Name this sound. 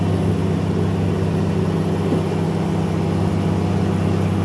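boat engine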